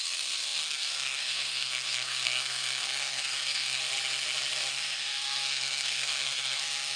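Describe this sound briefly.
A pneumatic cutoff tool's small abrasive wheel cuts through a steel barrel hoop, making a steady, high-pitched grinding hiss.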